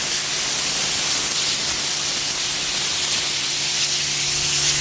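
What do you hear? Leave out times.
Pressure washer jet spraying water onto a paved driveway: a steady hiss.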